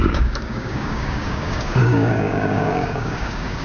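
A man sighs heavily, then about two seconds in lets out a steady, low groan lasting about a second and a half.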